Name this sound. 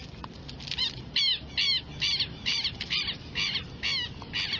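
lapwing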